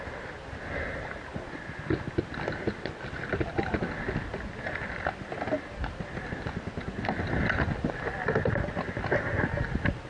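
Irregular knocks, clicks and rustling from a paintball player's gear and footsteps on grass as he moves between cover, over a faint steady high hiss.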